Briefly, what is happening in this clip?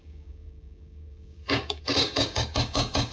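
Light clicks and taps from handling a blush compact and makeup brush.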